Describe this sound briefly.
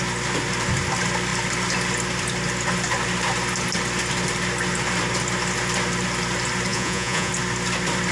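Saltwater aquarium's water pump running with a steady hum under a constant wash of circulating, bubbling water.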